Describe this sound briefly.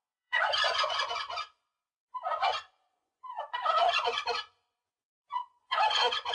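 Turkey gobbling over and over.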